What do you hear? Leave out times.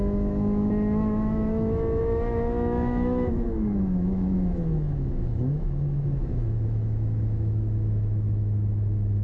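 Toyota MR-S's swapped-in 2ZZ 1.8-litre four-cylinder engine heard from inside the cabin.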